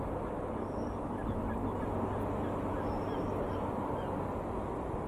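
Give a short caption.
Jabiru UL-450 light aircraft's four-cylinder air-cooled piston engine droning steadily overhead as the plane flies past.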